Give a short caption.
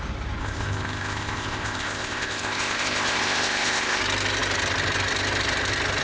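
Audi 2.8-litre ACK V6 petrol engine running at idle.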